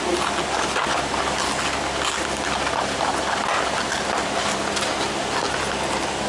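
Cardboard toy-car box handled and torn open by hand: irregular scrapes, taps and tearing of thin card, with a few sharper clicks.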